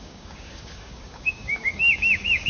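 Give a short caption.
Blackbird singing: a fast run of short clear notes.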